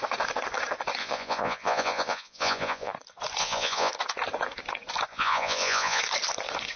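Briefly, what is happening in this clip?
Close-miked eating of raw crab: crab shell and flesh crunching and crackling between the teeth, with wet sucking and chewing sounds. It runs densely, broken by a few brief pauses.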